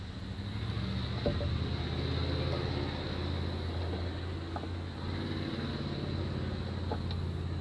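A sharp knock, then a steady low engine hum with slight swells.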